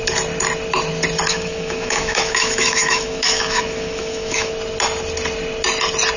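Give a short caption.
Metal spoon stirring dry seasoning powder in a glass bowl: faint, irregular clinks and scrapes of the spoon against the glass.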